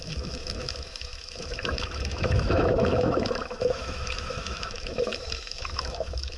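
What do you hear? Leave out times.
Underwater sound of a scuba diver breathing through a regulator.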